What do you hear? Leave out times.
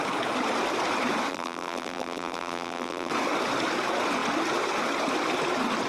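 Shallow rocky creek running over stones and a small cascade.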